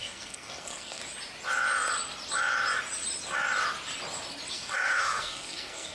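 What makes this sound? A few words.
bird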